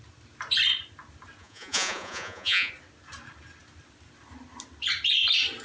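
Budgerigars calling in short, sharp chirps and squawks, spaced out, with a cluster of loud calls near the end and one harsher, rougher call about one and a half seconds in. This is the chatter of budgies in the breeding season.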